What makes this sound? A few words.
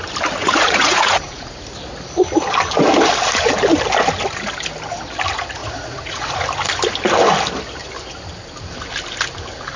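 water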